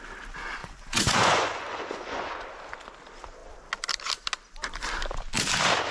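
Two shotgun shots at a flying duck, about four and a half seconds apart, each echoing off the hills as it fades. A quick run of sharp clicks comes between them.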